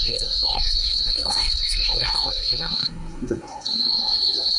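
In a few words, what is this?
insect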